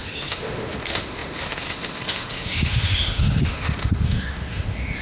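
A small plastic bag of screws rustling and crinkling as it is handled and tiny screws are tipped out, with light clicks and soft handling thumps, busiest a little past halfway.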